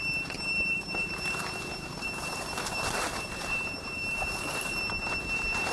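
Lotus leaves and grass rustling and brushing against a handheld camera as it is carried through a lotus patch, with a sharp knock about two and a half seconds in. A thin steady high tone runs underneath.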